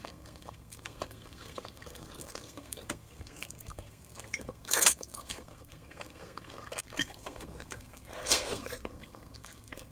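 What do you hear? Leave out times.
Close-miked eating sounds.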